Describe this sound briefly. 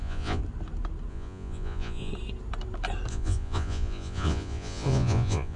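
Phone handling noise in a car cabin.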